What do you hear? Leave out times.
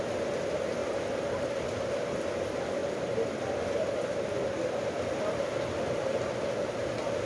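Steady rain falling, an even, unbroken wash of noise that holds the same level throughout.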